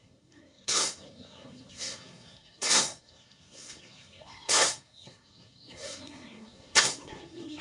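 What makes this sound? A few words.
shovel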